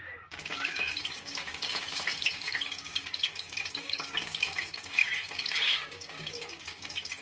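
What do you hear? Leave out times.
Shapla (water lily) fritters coated in spice paste and rice flour, frying in hot oil in a karai.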